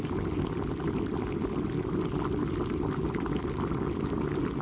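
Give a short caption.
Water boiling: a steady, dense bubbling with many small pops throughout.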